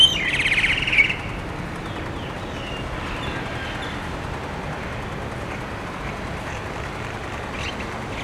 A flock of birds gathered at the corner birdsong, Sony ECM-MS907, Sony Hi-MD MZ-RH1
25 February 2012, 18:10